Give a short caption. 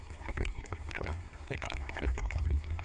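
Muffled underwater sound picked up through a camera housing: a steady deep rumble of water moving past, with irregular gurgles and crackling bubbles as a freediver swims with the speargun just under the surface.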